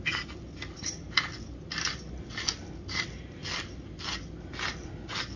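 Hand-twisted pepper grinder cracking peppercorns in quick repeated turns, a crunching rasp about twice a second.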